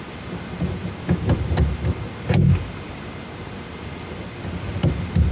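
Small plastic clicks and knocks of an add-a-circuit fuse tap being handled and pushed into a truck's under-dash fuse box, with one louder knock about two seconds in and a few sharp clicks near the end.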